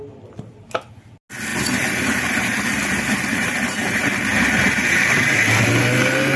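Electric mixer grinder running steadily at speed, its blades grinding peanuts in the steel jar for chutney. It starts about one and a half seconds in, after two short knocks.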